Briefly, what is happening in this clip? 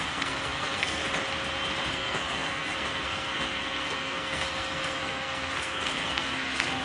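JR East 701-series electric train running, heard from inside the passenger car: a steady electric motor whine over the rushing noise of wheels on track, holding nearly one pitch with only a slight drift.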